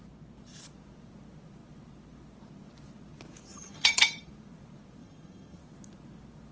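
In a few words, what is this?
tools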